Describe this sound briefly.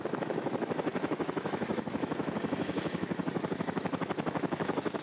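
Boeing MH-47G Chinook tandem-rotor helicopter landing: a steady, loud rotor beat over the high whine of its twin turboshaft engines.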